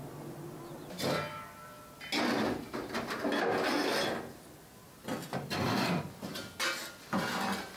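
Dry twigs being handled and broken as kindling for a wood-burning stove: a string of short, dry crackling and rubbing bursts.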